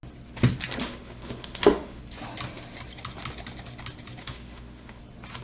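Small hard granules rattling and clicking against a glass jar as it is handled, in irregular clatters loudest about a second and two seconds in, over a low steady hum.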